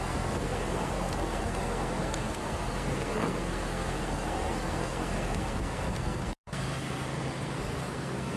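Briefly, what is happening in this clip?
Road traffic noise: vehicles running steadily.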